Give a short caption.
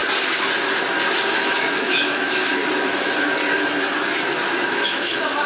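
Steady, loud whir of a commercial stir-fry kitchen's extractor hood and gas wok burners running, with a steady high whine through it and a few light clinks of cookware.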